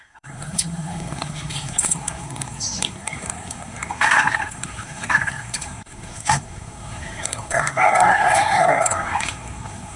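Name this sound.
rooster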